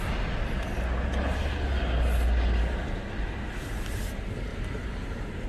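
Steady low rumble of road and engine noise inside the cabin of a Lexus RC300 while it is being driven, swelling slightly about halfway through.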